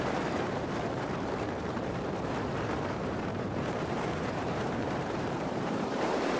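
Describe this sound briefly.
Wind blowing over the microphone together with the road noise of a moving car, swelling and easing a few times.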